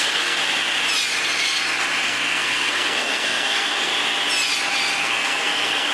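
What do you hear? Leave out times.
Sawmill saw machinery running, with a steady high whine over a mechanical hum.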